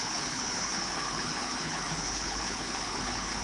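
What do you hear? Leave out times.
Steady machinery noise of a waste-oil distillation plant's electric motors and pumps running: an even low hum under a steady high-pitched hiss.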